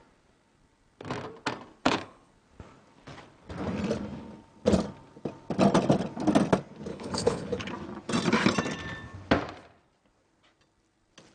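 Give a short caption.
Scattered sharp clicks and taps as a metal ring cutter is pressed through chicken kofta mixture on the counter.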